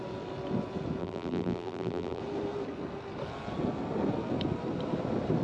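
Sur-Ron electric dirt bike's motor whining steadily under wind buffeting the microphone; the whine drops away about three seconds in and comes back at a higher pitch.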